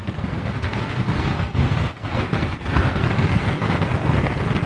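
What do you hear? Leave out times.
Wind rumbling and buffeting on the microphone outdoors, a steady low noisy rumble that rises and falls irregularly.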